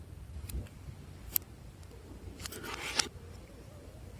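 Metal scissors snipping pieces off a lipstick stick: two sharp snips about a second apart, then a short scraping cut about three seconds in.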